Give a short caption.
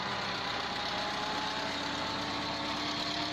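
IMT 577 tractor's diesel engine working under load as it drags a rear scraper blade (karaha) through soil and dung.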